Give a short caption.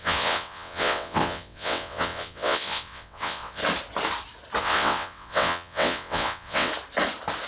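A thin metal trowel scraping and stirring a gritty cement-and-gravel mix in a plastic basin.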